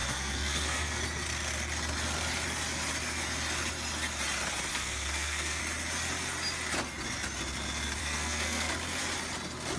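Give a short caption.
Cat D8R crawler dozer's diesel engine running under load, with its steel tracks grinding and clanking through rocky soil.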